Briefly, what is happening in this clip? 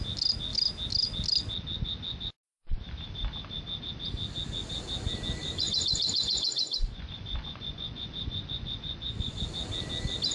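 Garden ambience.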